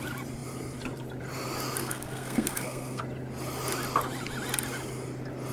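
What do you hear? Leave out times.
Boat motor running at a steady low hum, with scattered light clicks and a couple of short high squeaks as a large catfish is played on rod and reel.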